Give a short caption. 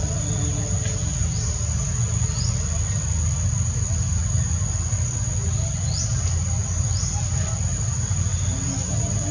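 Steady high-pitched insect chorus in the forest canopy.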